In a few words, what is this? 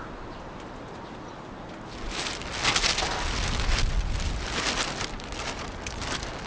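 plastic sheeting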